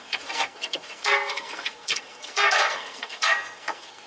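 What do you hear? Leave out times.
Hand tools working on a steel brake line fitting: irregular metallic clicks, clanks and short scrapes as a wrench and locking pliers are put on and worked.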